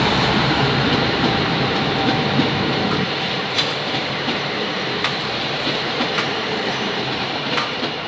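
Trenitalia regional electric multiple unit passing and pulling away: a dense rumble of wheels on rail that eases off about three seconds in and then fades, with a few sharp clicks from the wheels on the track.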